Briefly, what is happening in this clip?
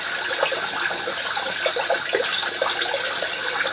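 Small rain waterfall falling steadily into a mini fish pond: a continuous splash and trickle of water with many small, irregular drips.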